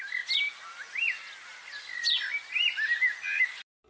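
Birdsong: a string of whistled chirps and calls, with two sharp high notes falling in pitch about half a second and two and a quarter seconds in. It cuts off abruptly just before the end.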